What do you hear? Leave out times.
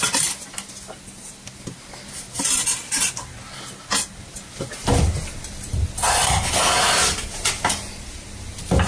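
Chef's knife slicing a raw potato thinly on a slate cutting board.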